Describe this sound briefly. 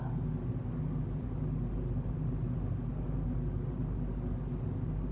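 Fume extractor fan switched on.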